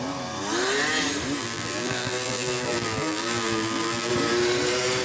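Snowmobile engine running as the sled comes down the trail toward the listener, its pitch rising and falling with the throttle and holding fairly steady for a couple of seconds in the middle.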